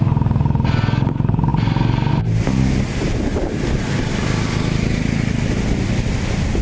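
Motorcycle engines running on a rough dirt road. About two seconds in, the sound changes abruptly from the rider's own bike to motorcycles riding along the road toward and past a roadside camera.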